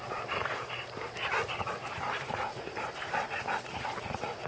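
Yellow Labrador-type dog panting in quick, repeated breaths, worked up and excited.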